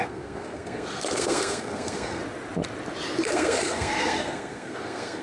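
Small pike being reeled in to an inflatable kayak: a few short splashy bursts at the surface and a sharp click near the middle, over the low wash of the river.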